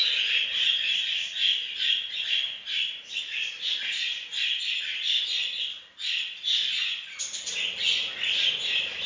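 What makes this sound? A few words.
budgie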